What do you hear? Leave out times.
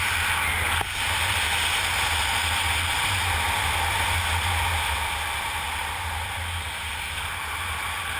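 Steady wind rushing over a helmet-mounted camera's microphone during parachute canopy flight, a deep buffeting rumble with a hiss above it that swells and eases gently.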